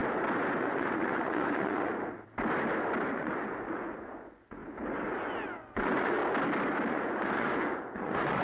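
Cannon fire from a sailing-ship sea battle: a series of heavy blasts, a new one every two to three seconds, each trailing off slowly before the next.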